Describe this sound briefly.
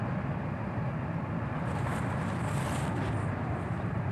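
Steady low engine rumble from the passenger ship Kelud and the tug alongside it as they manoeuvre away from the quay.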